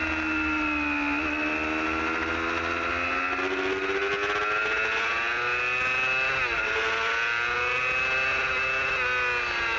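Superbike racing motorcycle's engine running hard at high revs on track. The pitch climbs and falls as the bike accelerates and slows, with short dips about one and a half seconds in and again near seven seconds in.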